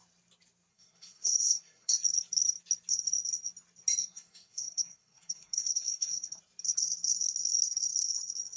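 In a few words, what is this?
cat toy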